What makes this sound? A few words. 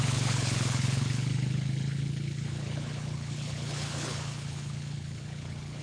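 ocean waves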